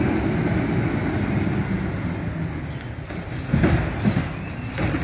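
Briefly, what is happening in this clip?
Mack LEU garbage truck's diesel engine running as the truck drives off, fading steadily.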